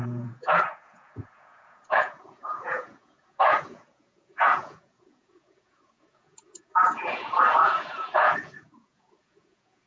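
A dog barking: short single barks about a second apart, then a denser run of barks near the end.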